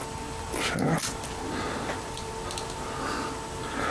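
A metal pocket clip is being worked onto a small aluminium keychain flashlight. There is one sharp click about a second in, and faint handling noise for the rest.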